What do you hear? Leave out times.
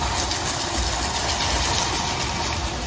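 Sawmill machinery running: a steady hiss with a constant high whine.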